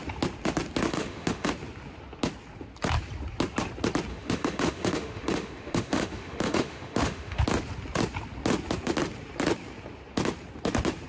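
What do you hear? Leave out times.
Aerial fireworks display.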